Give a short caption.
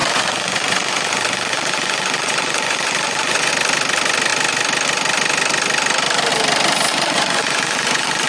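Fiat Ducato 2.5 TD (8140.47) four-cylinder turbo-diesel engine idling steadily with an even diesel clatter.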